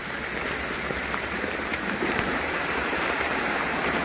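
Steady hiss of monsoon rain falling, with a few faint drop ticks and a low rumble of wind on the microphone.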